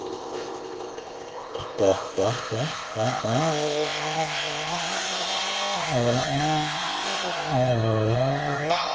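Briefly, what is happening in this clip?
Poulan Pro PR5020 50cc two-stroke chainsaw cutting through a large log.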